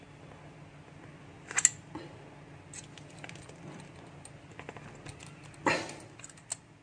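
Small metallic clicks of needle-nose pliers gripping and bending a metal strip spot-welded to a lithium-ion cell, pulling on it to test the weld. Two louder clicks come about two seconds in and near six seconds, with fainter ticks between.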